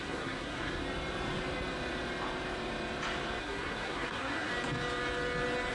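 DB Class 193 Siemens Vectron electric locomotive pulling slowly by, its traction equipment whining in several steady tones that begin to rise in pitch near the end. A few sharp clicks come from the running gear about halfway through.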